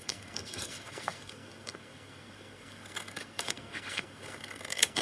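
Scissors cutting paper in a few faint, short snips. They start about halfway through, after a near-silent opening.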